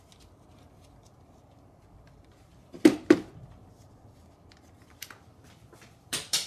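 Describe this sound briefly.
Ratchet wrench clicking in several short runs as it works the bolts holding the fuel rail, with scattered clicks and taps of tools on metal between.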